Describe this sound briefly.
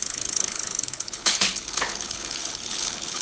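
A 26-inch 21-speed mountain bike's chain and rear sprockets turned by hand, giving a rapid, continuous ticking. A few louder clunks come as the rear derailleur changes gear. The derailleur is not shifting cleanly.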